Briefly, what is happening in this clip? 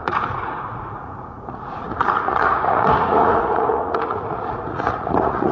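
Ice hockey goalie's skate blades scraping and cutting into the ice in bursts during crease movement drills, mixed with sharp knocks of pads and stick against the ice.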